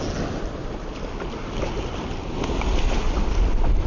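Wind buffeting the microphone over lapping water, with a hooked redfish splashing at the surface. The rumble and splashing grow louder about halfway through.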